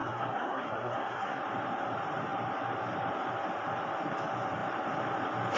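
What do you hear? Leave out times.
Steady background hum and hiss of room noise.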